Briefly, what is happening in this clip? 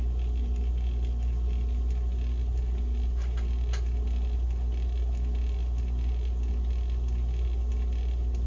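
American Flyer #300 steam locomotive's AC motor running on test power with a steady low electric hum.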